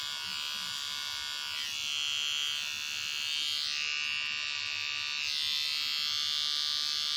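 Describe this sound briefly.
Small electric pet hair trimmer running steadily with a high-pitched buzz, its pitch wavering slightly now and then, as it trims the fur on a cat's paws.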